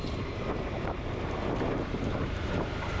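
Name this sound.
motor scooter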